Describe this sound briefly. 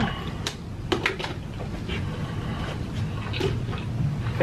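Small sounds of handling food at a table: scattered light clicks and taps from dipping food into plastic sauce cups and picking at a cardboard pizza box.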